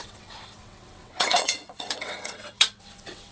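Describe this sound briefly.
Clinks and rattles of metal objects being handled, with a few louder clattering bursts.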